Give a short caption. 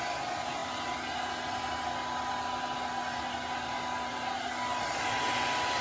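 Handheld hair dryer running steadily while blow-drying hair: a constant rush of air with a steady hum and whine, swelling and easing slightly as it is moved around the head.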